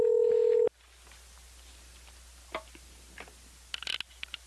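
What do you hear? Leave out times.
Telephone ringback tone from an outgoing call ringing at the other end.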